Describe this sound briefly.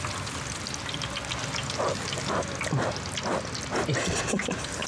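Hot oil sizzling steadily in a wide pan as food deep-fries.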